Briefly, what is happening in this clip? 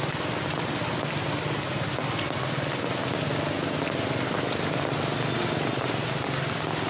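Heavy rain falling, a steady hiss with many separate drops tapping sharply close by.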